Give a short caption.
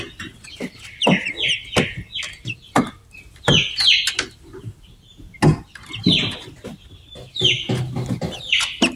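Young White Leghorn chickens cheeping in short, falling chirps while they peck, their beaks tapping sharply on a hard plastic floor.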